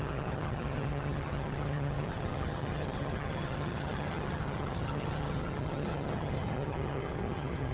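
Steady, dense rumble and hiss like road traffic. A short steady tone sounds at the start and again about six and a half seconds in.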